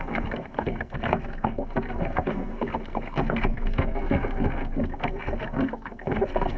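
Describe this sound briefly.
Lake water lapping and slapping irregularly against a plastic kayak hull, with splashes of water.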